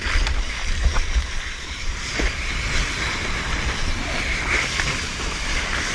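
Hands paddling and water rushing and splashing around a longboard as a surfer catches a small wave, with wind and water rumbling steadily on the board-mounted camera's microphone.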